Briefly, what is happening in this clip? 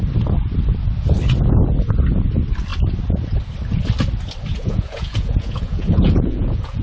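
Wind buffeting the microphone in a fluctuating low rumble, with scraping and clicking as a rope is hauled hand over hand up out of a well over its concrete rim.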